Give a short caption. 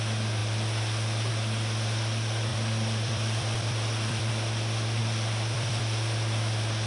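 Motorboat engine running at speed, a steady low drone over the rush of water and wind.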